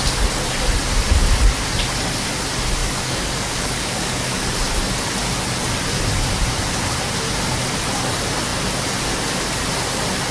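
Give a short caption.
Heavy rain falling in a steady, dense hiss.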